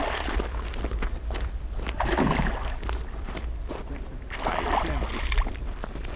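A hooked fish splashing and thrashing at the surface of the water while being played to the net, in three bursts of splashing about two seconds apart.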